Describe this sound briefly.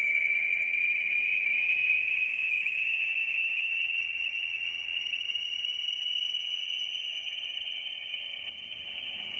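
Shortwave receiver audio of an interfering carrier sweeping across the 80-metre amateur band: a single whistle tone rising slowly and steadily in pitch over band hiss.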